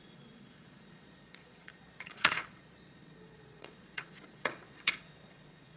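Card-and-plastic blister pack of tennis vibration dampeners being handled and flipped over on a wooden table: several light clicks and taps, the loudest about two and a half seconds in, over a low steady hum.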